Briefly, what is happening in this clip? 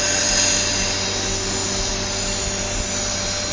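Align T-Rex 450 Pro electric RC helicopter in flight.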